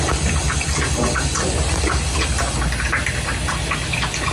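Alabai puppies moving about in a pen: an irregular scatter of small clicks and ticks over a steady low hum.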